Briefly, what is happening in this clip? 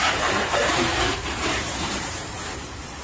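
Water spraying onto a car as it is rinsed during a wash.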